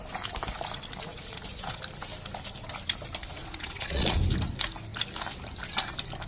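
Several Kanni puppies lapping diluted cow's milk from a bowl, many small irregular wet clicks and slurps. A brief louder, lower sound comes about three and a half seconds in.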